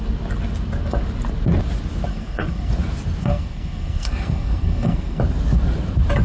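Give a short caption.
Plastic bowl scraper working stiff bread dough in a glass mixing bowl: faint, irregular knocks and scrapes as the scraper strikes and drags along the glass.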